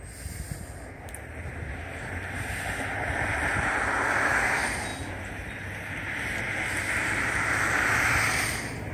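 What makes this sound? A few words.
train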